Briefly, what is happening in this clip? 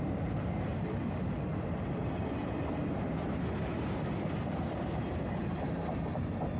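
Freight cars of a passing train rolling by at speed, a loud steady noise of steel wheels on rails.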